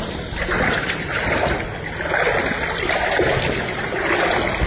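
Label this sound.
wading footsteps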